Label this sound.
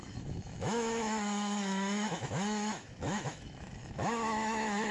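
chainsaw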